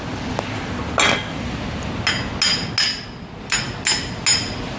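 A hammer tapping on metal, about seven sharp strikes that ring briefly, unevenly spaced and bunched in the second half. The strikes fall on an aftermarket camber-kit upper control arm that is being worked into line.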